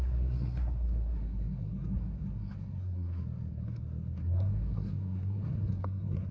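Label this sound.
SUV engine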